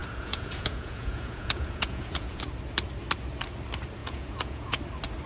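Light, sharp hand taps on the legs and feet during self-massage tapping, an irregular string of pats about three a second, over a low steady rumble.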